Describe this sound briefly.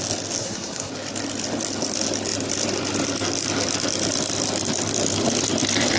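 N gauge model train, a Class 37 locomotive hauling a rake of MEO coal wagons, running past on the layout's track. The small wheels make a steady whirring rattle with fine clicking over the rails.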